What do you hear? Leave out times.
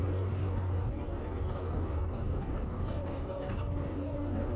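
Vehicle engine running steadily under way, a continuous low drone with road and wind noise and no change in speed.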